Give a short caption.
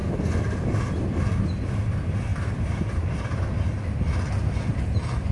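Intermodal freight train of trailers and containers on flatcars rolling past, a steady low rumble of wheels on rail.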